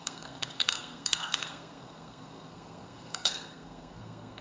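A metal spoon clinking and tapping against a small glass bowl several times in quick succession while scraping out yogurt, then another short pair of clinks about three and a half seconds in as the bowl is set down.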